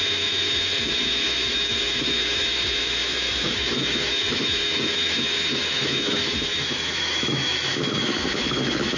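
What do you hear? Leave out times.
Electric hand mixer whipping cream in a stainless steel bowl.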